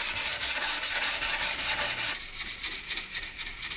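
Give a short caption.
Steel dagger blade clamped in a vise and sanded by hand: fast, even back-and-forth strokes of abrasive scraping over the metal, in several short stretches.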